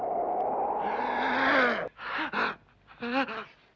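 A man's long, drawn-out cry as he is pulled down and falls, its pitch sliding down before it breaks off about two seconds in, followed by two or three short gasping breaths.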